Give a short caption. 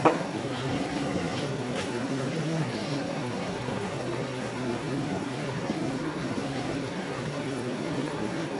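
Steady room noise from a meeting room.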